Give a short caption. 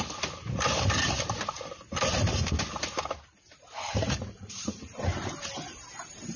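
Yamaha 40 hp outboard motor being pull-started.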